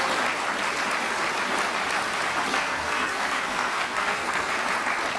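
A large seated audience in a hall applauding, dense and steady clapping.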